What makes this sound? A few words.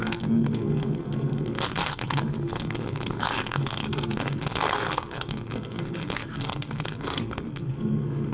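foil wrapper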